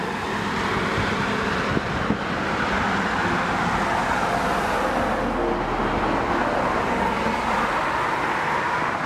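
Steady outdoor town background noise, a constant rush of distant road traffic, fading in from silence at the start.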